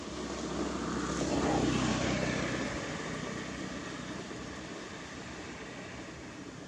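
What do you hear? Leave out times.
A motor vehicle driving past.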